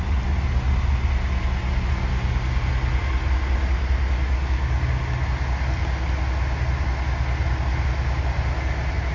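Steady low rumble of street traffic and engines, with a fainter hiss above it, continuous and without distinct passes.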